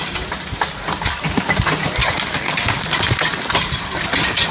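A team of draft horses pulling a log-loading wagon over the forest floor: an irregular clatter of hoof falls, harness and chain clinks, and wagon knocks that grows louder as the team comes closer.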